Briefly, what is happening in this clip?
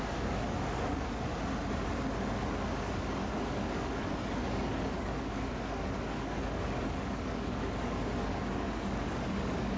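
Car ferry under way, heard from its open deck: a steady rush of wind on the microphone and sea noise over the low, constant drone of the ship's engines.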